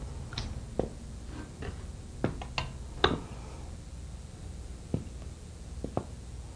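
Blades and pins of a sliding-vane pump rotor being lifted out by hand and set down on a workbench: scattered light clicks and knocks, the sharpest a little over two and a half seconds in.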